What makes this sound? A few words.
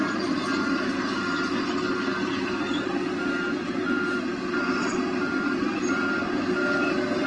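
reversing alarm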